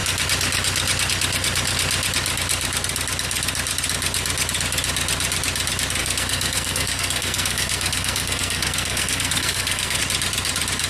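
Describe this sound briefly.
Massey Ferguson 165 tractor engine running steadily under load while mowing, with the fast even clatter of a finger-bar mower's reciprocating knife cutting grass.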